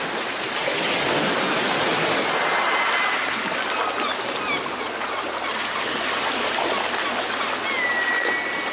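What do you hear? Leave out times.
Small waves washing and lapping on a choppy sea.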